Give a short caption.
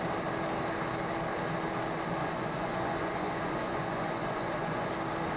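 Countertop convection oven running: a steady fan hiss with a constant hum, and a few faint ticks.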